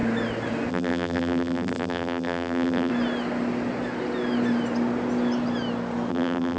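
Small birds chirping over and over in short, high calls that fall in pitch, over a steady low mechanical hum.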